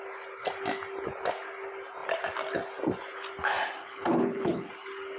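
A person gulping a drink from a glass jug: a run of swallows and small clicks, then a louder knock about four seconds in, over a steady hum.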